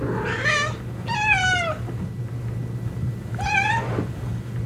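Tabby kitten meowing three times: two meows close together in the first two seconds and a shorter one near the end, each falling in pitch. A faint, steady low hum runs underneath.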